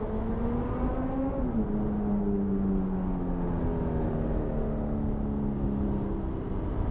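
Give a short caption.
KTM Duke 390's single-cylinder engine under a rider accelerating, with wind noise on the microphone.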